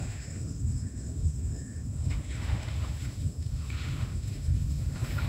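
Wind rumbling on the microphone, with a faint high-pitched pulsing whine in the background.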